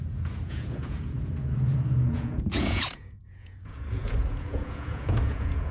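Hand-held power tool, drill-type, running in short spurts with clicks of tool work between, one burst loudest about two and a half seconds in, over a steady low hum.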